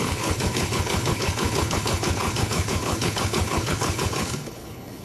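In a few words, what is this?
engine cranking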